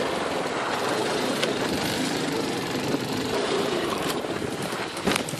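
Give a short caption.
A go-kart's small single-cylinder engine running under load as the kart drives and slides through snow, mixed with heavy wind noise on the microphone.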